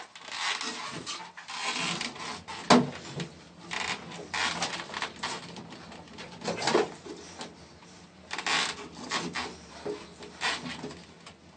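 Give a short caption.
An arm-wrestling bout at a padded table: irregular knocks, creaks and rubbing from the table and pegs as the two wrestlers strain, with a few short grunts and breaths.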